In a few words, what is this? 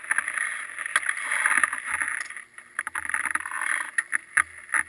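wind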